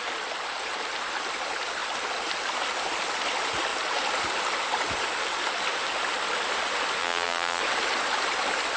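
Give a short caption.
Steady rushing and splashing of water falling over rocks, as from a small garden waterfall.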